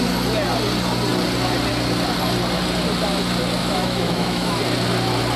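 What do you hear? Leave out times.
A steady low hum made of several held pitches, with indistinct voices over it.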